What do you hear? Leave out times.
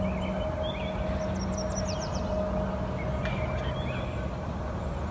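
Steady low hum of an idling vehicle engine.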